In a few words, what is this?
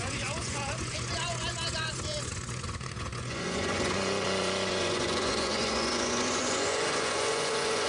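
race car engine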